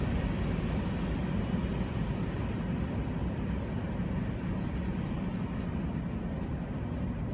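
Empty covered grain hopper cars of a freight train rolling away on the rails: a steady low rumble that slowly fades.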